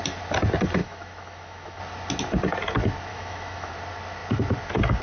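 Computer keyboard keys being typed in three short bursts of clicks with brief pauses between them.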